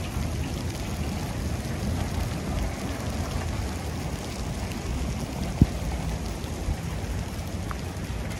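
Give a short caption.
Hailstorm rain and hail falling steadily.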